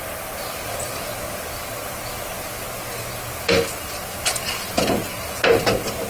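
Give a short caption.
A few separate sharp knocks over a faint steady background.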